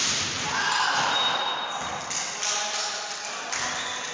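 Volleyball spiked at the net with a sharp smack, followed by players' shouts ringing around a large gym; another sharp hit comes near the end.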